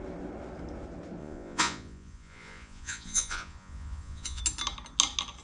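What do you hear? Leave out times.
Metal parts and tooling clinking and clicking as they are handled and set on a tool grinder's steel fixture, over a faint low steady hum.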